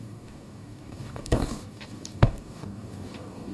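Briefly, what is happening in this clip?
Eating at a table: soft chewing and small clicks of tableware.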